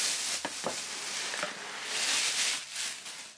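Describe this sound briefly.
A bag and clothes rustling and crinkling, with many scattered light knocks, as laundry is handled and loaded for washing.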